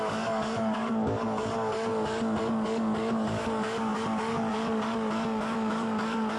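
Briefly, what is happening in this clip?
Geo car engine run flat out while swallowing coins and gravel fed into its intake. It holds a steady high rev.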